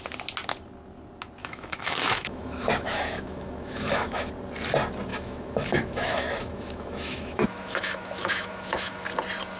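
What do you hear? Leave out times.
Kitchen knife chopping food on a cutting board: a few scattered cuts.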